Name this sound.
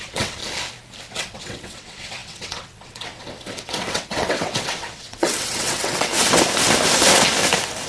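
baby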